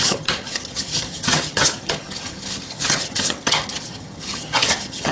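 Deck of oracle cards shuffled by hand: a steady run of short, crisp swishes of card sliding against card, about three or four a second.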